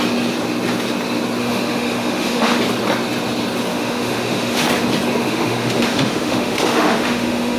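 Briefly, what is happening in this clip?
Kittens playing with toys on a tile floor: scattered light clicks and clatters of toys and paws on the tile and cardboard, over a steady hum.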